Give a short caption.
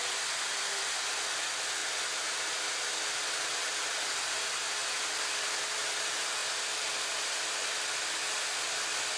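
Bosch corded drill, clamped in a vise as a makeshift bench grinder, running a wire brush wheel at speed: a steady motor whine with the scratchy hiss of the wire bristles scrubbing a small metal calibration weight.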